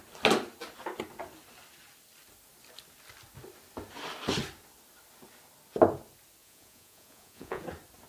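Cardboard carton and plastic wrapping handled while a coffee machine is unpacked: scattered scuffs, rustling and knocks, the loudest a dull thump a little past five and a half seconds in.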